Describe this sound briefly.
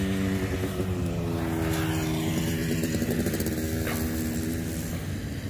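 A vehicle engine running steadily.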